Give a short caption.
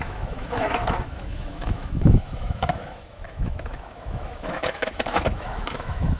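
Skateboard wheels rolling and carving around a concrete bowl, the rumble swelling and fading as the rider drops in and pumps across the walls, with several sharp clacks of the board hitting the concrete and coping.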